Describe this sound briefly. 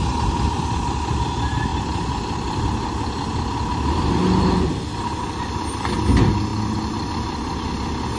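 Front-loader garbage truck (Autocar WXLL with a Hercules body) running while its hydraulic forks lift a recycling dumpster up over the cab.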